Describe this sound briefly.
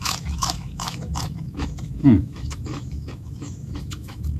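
Close-up crunchy chewing of a raw Chinese cabbage leaf, many crisp crunches in a row.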